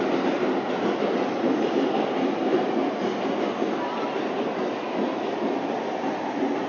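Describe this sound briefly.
A train moving along the track.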